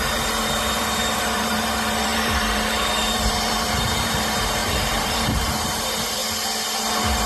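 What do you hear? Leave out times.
A REX electric pipe threading machine running steadily, its motor turning a black steel pipe while the die head cuts threads into it.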